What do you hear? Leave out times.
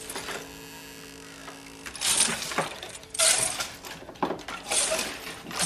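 Horror film soundtrack: a run of short rustling and clinking noises, as of clothes and hangers being pushed about in a dark wardrobe, over a faint steady low drone.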